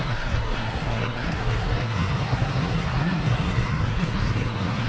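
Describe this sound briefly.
John Deere 6155R tractor's six-cylinder diesel engine running steadily under load as it pulls a plough, heard from inside the cab as a deep, even drone.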